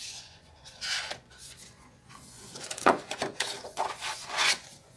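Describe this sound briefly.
Paper pages of a spiral-bound sketchbook being handled and turned.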